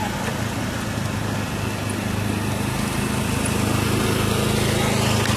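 A small engine running steadily at an even pitch, slowly growing a little louder.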